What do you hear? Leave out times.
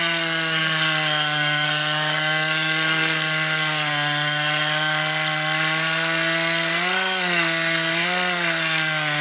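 Stihl 880 chainsaw with a 50-inch bar, its big two-stroke engine revving up to full throttle and held there as the chain cuts through a large log.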